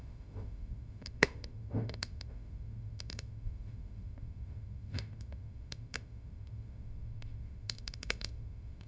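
Light handling noise: scattered small clicks and taps, with a sharper click about a second in and a quick cluster near the end, over a low steady hum.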